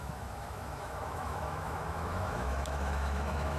Sound effects > Vehicles
Midday City Ambience
Sounds of a city through an open window of a bedroom.
house, Street, Traffic, ambience, City